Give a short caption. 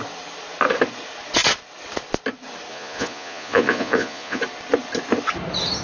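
Packaging tape being handled on a silk-screen frame: scattered crackling, rustling and light taps as tape is pulled from the roll and pressed down by hand along the frame's edge.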